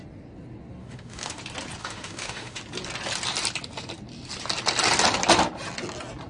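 Crinkling and rustling of plastic peritoneal dialysis solution bags and their plastic wrapping as they are handled, growing louder and loudest about five seconds in.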